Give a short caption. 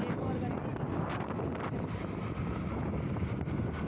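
Heavy wind buffeting on a phone microphone while moving along a road, a steady low rumble with road traffic under it.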